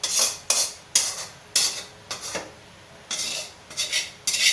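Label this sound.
spatula and wok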